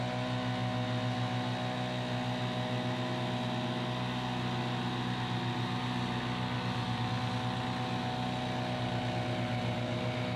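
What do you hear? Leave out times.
Small engine on lawn equipment running steadily at a constant high speed, with a steady whine above the engine note.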